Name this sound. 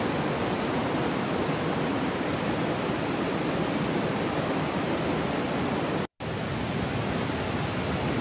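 waterfall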